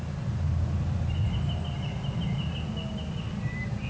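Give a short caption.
Small birds singing.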